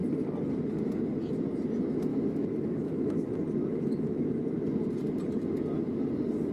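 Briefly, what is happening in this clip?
Steady low cabin rumble of a Boeing 737-700 taxiing after landing, its CFM56-7B engines at taxi power, heard from inside the cabin, with a few faint clicks.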